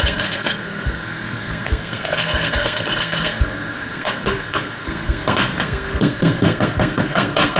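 Wire whisk stirring thick cornmeal porridge in a stainless steel pot: soft scraping at first, then the whisk clicking against the metal pot, the clicks coming faster and louder, about four a second, over the last couple of seconds.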